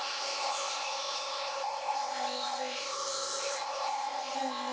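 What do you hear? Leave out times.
Ridgid brushless oscillating multi-tool with a wood blade cutting through a wooden 1x1: a super loud, steady high buzz whose pitch sags briefly several times as the blade bites into the wood.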